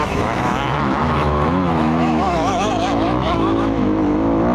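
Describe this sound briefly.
Motocross bike engine heard from the rider's helmet camera, revving hard with its pitch rising and falling again and again as the throttle opens and closes and the gears change.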